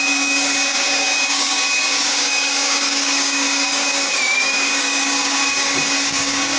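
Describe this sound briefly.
Makita CL140FD cordless vacuum cleaner running with a steady high-pitched motor whine and rush of air. It is switched off and on again several times, its whine dying away as it stops and rising as it restarts.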